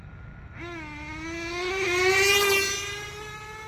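Kyosho Inferno GT 1:8 on-road RC car's nitro engine screaming at high revs as the car speeds past, its whine rising in pitch and loudest about two and a half seconds in, then holding steady as the car pulls away.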